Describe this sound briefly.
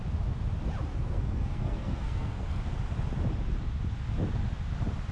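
Wind buffeting the microphone: a steady, heavy low rumble with no clear pattern.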